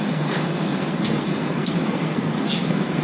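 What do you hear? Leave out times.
Sharp clicks and knocks from a two-piece aluminium kayak paddle being handled and fitted together.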